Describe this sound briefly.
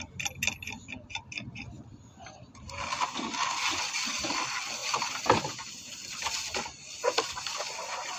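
Borewell filter pipe being handled and lowered: scattered clicks.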